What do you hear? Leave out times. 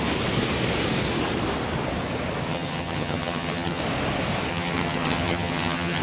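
Small waterfall pouring over sandstone ledges, a steady rush of falling and splashing water.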